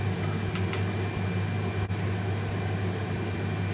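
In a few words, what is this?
frying pan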